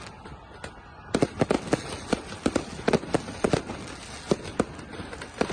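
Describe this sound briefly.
Fireworks and firecrackers going off in a dense, continuous run of sharp cracks and bangs.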